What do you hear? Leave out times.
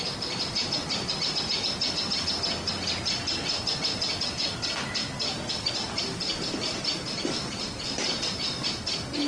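Birds chirping: a steady, high-pitched, rapid chirping that carries on without a break, with a few faint clicks now and then.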